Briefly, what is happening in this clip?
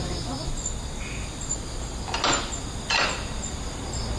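Crickets chirring steadily in the night.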